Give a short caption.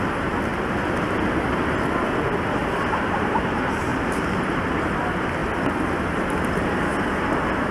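Steady hubbub of a busy airport terminal hall: a dense wash of crowd noise and people walking through.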